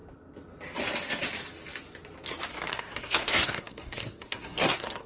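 Plastic bag of semolina crinkling and rustling in irregular bursts as it is handled, starting about half a second in and loudest near the end, while another cup of semolina is measured out.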